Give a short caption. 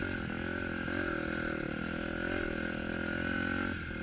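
Dirt bike engine running on a trail ride, the throttle rolling off and back on several times.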